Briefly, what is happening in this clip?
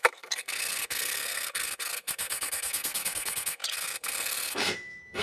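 Cast-iron VW Beetle cylinder barrel being twisted back and forth by hand against the engine case's cylinder seat with valve-grinding compound between them: a rapid, gritty metal-on-metal rasping in quick repeated strokes. This lapping evens out high spots on the case's seating surface.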